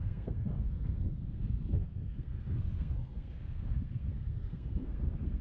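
Wind buffeting the camera's microphone in a steady, gusting low rumble, with faint voices of people nearby.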